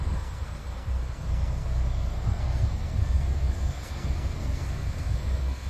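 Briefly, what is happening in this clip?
Wind buffeting a phone's microphone outdoors: a low rumble that rises and falls unevenly.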